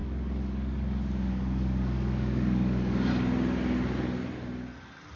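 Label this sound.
vehicle engine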